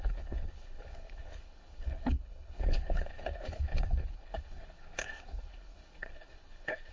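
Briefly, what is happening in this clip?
Muffled underwater sound picked up through a camera's waterproof housing: a steady low rumble of moving water, broken by a few sharp knocks and clicks.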